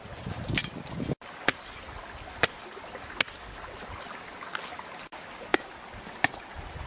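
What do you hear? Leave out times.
A large knife chopping into the fibrous husk of a green coconut.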